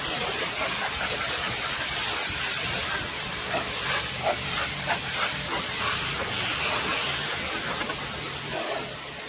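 Pressure washer's high-pressure water jet spraying against a car's body panels and wheel: a steady hiss of spray with a steady low hum underneath.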